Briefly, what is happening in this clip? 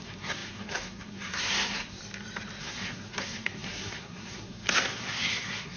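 Wooden spoon stirring and scraping stiff fruit dough in a mixing bowl: irregular scrapes and knocks of the spoon against the bowl.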